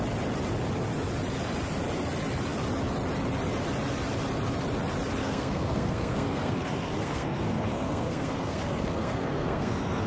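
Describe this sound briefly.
Steady jet turbine noise from aircraft on an airfield ramp, with a high thin whine above the rush. The sound shifts abruptly a few times.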